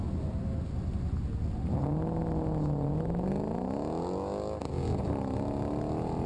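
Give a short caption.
1991 Nissan 240SX's KA24DE inline-four running at low revs through a 3-inch exhaust, its pitch wandering slightly.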